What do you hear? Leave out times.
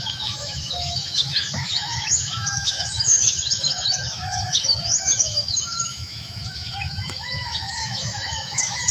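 Many small birds chirping and twittering in quick, high, overlapping calls.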